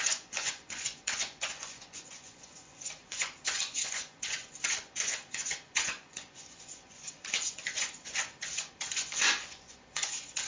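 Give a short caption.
A deck of tarot cards shuffled overhand by hand.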